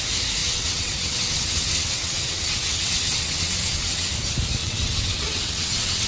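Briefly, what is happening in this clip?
A loud, steady, high-pitched chirring chorus that goes on without a break, an odd chirping that sounds like a chainsaw, over a low rumble of street traffic.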